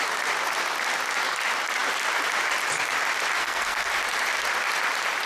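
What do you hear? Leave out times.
Audience applauding steadily: dense, even clapping with no break.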